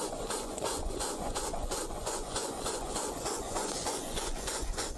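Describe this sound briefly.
Motorcycle engine running hard with an even, rapid pulsing while the rear tyre spins in a smoky burnout.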